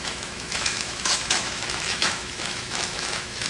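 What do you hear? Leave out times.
Clear plastic vacuum-bag film crinkling in short, irregular crackles as it is worked by hand away from a foam wing.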